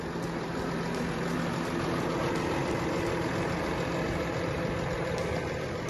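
New Holland T7 tractor's diesel engine idling steadily.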